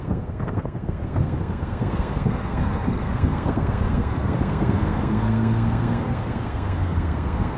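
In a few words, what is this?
wind noise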